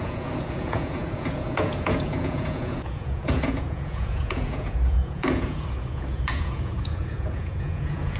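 Blanched pork fat being dropped into a basin of cold water and handled with metal tongs: wet splashes and drips with a few sharp clicks, the loudest about five seconds in, over a steady low hum.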